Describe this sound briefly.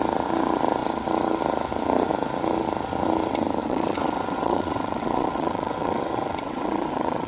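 A nine-week-old kitten purring steadily and continuously while being stroked under the chin.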